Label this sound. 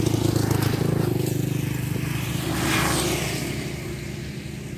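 motor vehicle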